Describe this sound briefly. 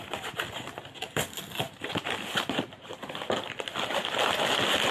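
An Orion Choco Pie cardboard box is handled and opened, with scattered sharp clicks and tearing.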